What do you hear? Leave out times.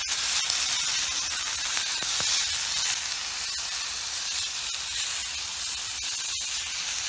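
Chicken pieces sizzling in a black iron frying pan over a wood campfire. The sizzle is steady.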